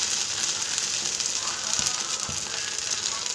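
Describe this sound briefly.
An egg dosa frying on a hot pan: egg and batter sizzling steadily.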